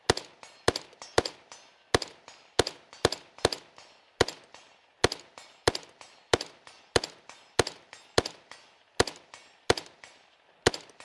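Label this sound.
rifle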